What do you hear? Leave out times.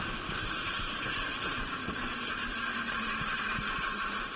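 Summer toboggan sled running fast down a stainless steel chute.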